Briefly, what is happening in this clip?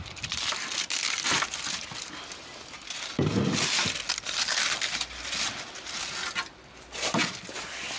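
Aluminium foil crinkling and rustling in several long stretches as it is peeled back from a roast goose on a metal baking tray. A few sharp knocks sound in between.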